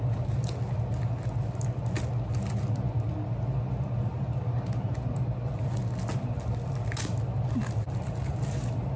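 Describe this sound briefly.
Scissors snipping through a plastic mailer bag, with the plastic crinkling and scattered sharp clicks.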